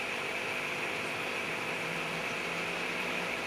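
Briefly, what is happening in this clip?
A steady mechanical hum with an even hiss.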